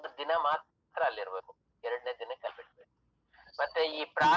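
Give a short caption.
Speech only: a man talking over a video-call connection. His voice is thin, band-limited and broken by short pauses.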